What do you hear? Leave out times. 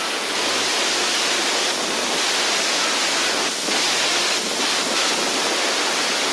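Angle grinder with a cut-off disc cutting through a metal plate: a loud, steady grinding rush with a high motor whine over it.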